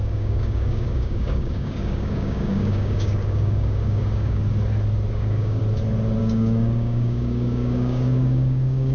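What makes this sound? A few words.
car engine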